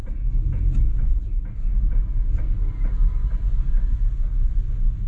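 Toyota sedan heard from inside its cabin as it rolls slowly: a steady low rumble of engine and road noise, with faint light ticks.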